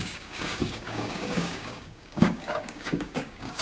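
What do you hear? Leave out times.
Polystyrene foam packing blocks and plastic wrap rubbing, scraping and crinkling against a cardboard box as a sewing machine is lifted out of its packaging, with scattered knocks.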